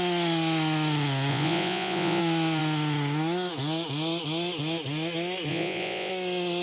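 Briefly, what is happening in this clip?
Stihl MS 462 two-stroke chainsaw cutting through a walnut log.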